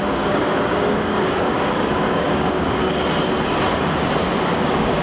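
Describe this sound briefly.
Twilight Express sleeper coaches rolling past along the station platform: a steady rumble and rush of steel wheels on rail, with no sudden knocks or breaks in it.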